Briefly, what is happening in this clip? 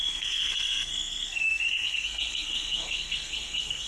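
Caged canaries singing: bursts of fast, high trills and chirps, with pauses between phrases.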